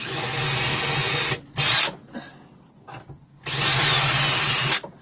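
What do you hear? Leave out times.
Ryobi cordless drill boring pilot holes for screws.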